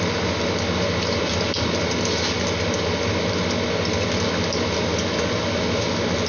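Thin stream of tap water running steadily into a stainless steel sink, with scattered light ticks and drips.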